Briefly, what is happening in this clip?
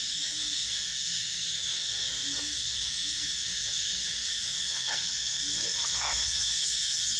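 Steady, high insect chorus droning throughout, with a few short clicks and rustles.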